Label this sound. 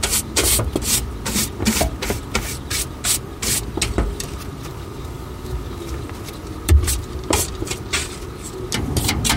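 broom sweeping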